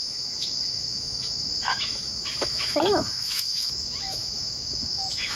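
Steady high-pitched drone of an insect chorus, with a short faint voice-like sound about two and a half seconds in.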